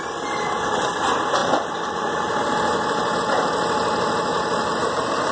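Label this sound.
garbage truck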